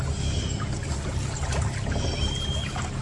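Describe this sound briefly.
Small aluminium boat moving under an electric trolling motor on calm water, with a steady low rumble of motor and water at the hull.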